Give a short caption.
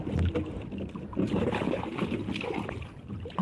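Sea water sloshing and splashing around a small outrigger canoe and the bamboo fish trap held against its hull, with scattered light knocks as the trap is handled.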